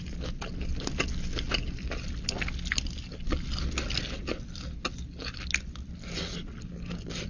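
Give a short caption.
Bare fingers squishing and scraping through rice and oily, saucy chilli-stir-fried beef, with many small wet clicks and crackles over a steady low hum.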